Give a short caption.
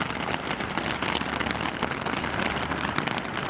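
Standard Fireworks 'House Party' fountain firework spraying sparks with a steady hiss.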